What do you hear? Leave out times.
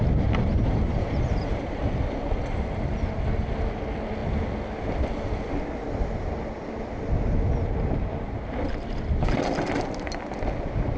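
Wind buffeting the microphone as a bike rolls along a concrete path.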